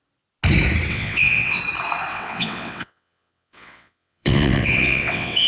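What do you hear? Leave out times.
Table tennis ball clicking off rackets and the table in quick exchanges, each contact a short sharp tap with a ringing ping. The sound cuts out to dead silence several times between stretches of play.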